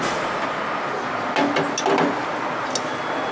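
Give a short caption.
Engine assembly line ambience: steady machinery noise.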